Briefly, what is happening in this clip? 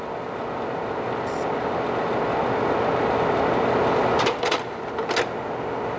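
Slide projector running, its cooling fan giving a steady hum, while the slide-change mechanism clacks.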